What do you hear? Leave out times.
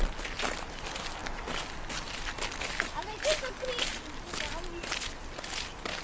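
Footsteps of someone walking, a steady run of short scuffing steps, with brief snatches of voices now and then.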